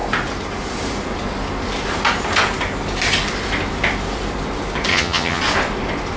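Small plastic items and a book handled at a table: a scattered string of short clicks and rustles over steady room noise.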